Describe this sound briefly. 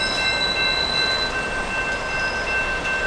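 Level crossing warning bells ringing steadily as the crossing's lights flash.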